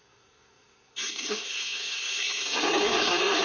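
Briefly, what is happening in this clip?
Claw machine motors running as the claw gantry moves.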